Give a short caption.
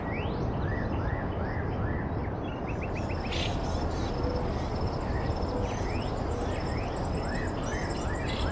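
Steady background noise with many short, high chirps scattered throughout and a faint steady high whine, like birds and insects in the background.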